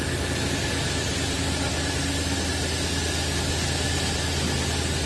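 Diesel generator set running steadily: an even engine hum with a faint steady high whine above it and no change in speed.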